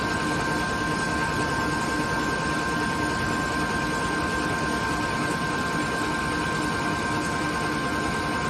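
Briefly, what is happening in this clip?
ALLES ALCK6163X1500 CNC lathe turning a shaft under flood coolant: the machine runs steadily with a hiss of coolant spray and a steady high whine.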